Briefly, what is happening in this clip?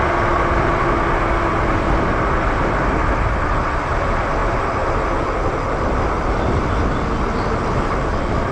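Wind buffeting the microphone and tyre noise on pavement from an e-bike ridden at speed, a loud, steady rush.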